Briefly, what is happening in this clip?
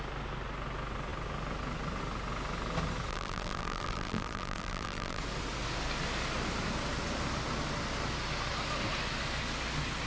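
A farm tractor's engine runs steadily close by, a constant low drone with no rise or fall, over a steady wash of noise.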